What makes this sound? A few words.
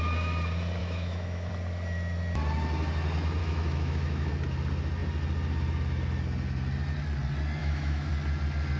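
diesel engine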